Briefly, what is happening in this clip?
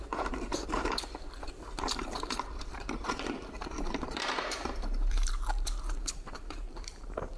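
Chewing and biting of garlic-topped oysters eaten from the half shell, with many sharp clicks of chopsticks against the shells.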